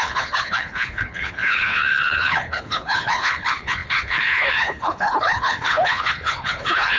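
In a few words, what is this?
human scream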